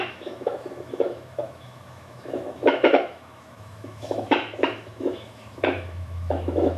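Home fetal doppler's speaker giving irregular scratchy crackles and knocks as the probe is moved over the belly, with a low hum coming in about halfway through. No heartbeat comes through: the search is not finding it, which is common this early in pregnancy.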